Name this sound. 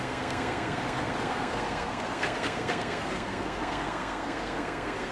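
reversing alarm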